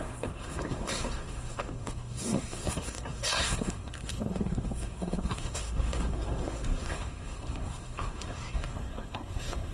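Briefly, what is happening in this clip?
A pug moving about on carpet.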